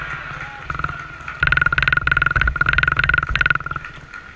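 Spectators cheering a goal: a burst of shouting that is fading at the start, then close-up hand-clapping at about five claps a second, from about one and a half to nearly four seconds in.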